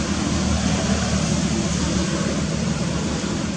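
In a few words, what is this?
traffic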